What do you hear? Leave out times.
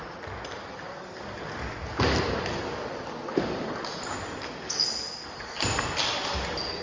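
Table tennis balls clicking off bats and tables during rallies.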